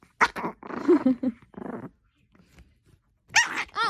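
Long-haired Chihuahua barking sharply about half a second in, growling for about a second, then giving two more quick barks near the end. It is snapping at a hand that reaches toward the chew it is holding: food guarding.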